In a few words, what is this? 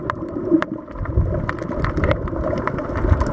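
scuba bubbles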